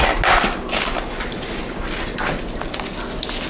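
Plastic bag of icing sugar rustling and crinkling as it is handled and scooped from, louder about half a second in and then softer.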